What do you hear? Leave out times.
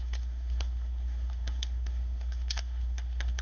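Stylus tapping and scratching on a tablet screen during handwriting: scattered, irregular light clicks over a steady low hum.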